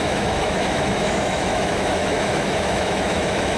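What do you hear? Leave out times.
MBTA Red Line subway car running at speed, heard from inside the car: a steady rumble and rail noise.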